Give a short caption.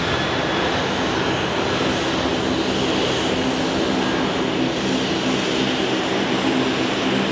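Boeing 747-400 freighter's four jet engines spooling up to takeoff thrust.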